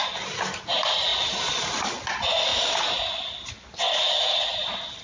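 Small electric gear motor of a remote-control Thomas the Tank Engine toy whirring as it drives, running in spurts of a second or two with short breaks between them, with several sharp clicks.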